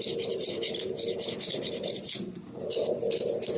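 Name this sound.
pencil sharpening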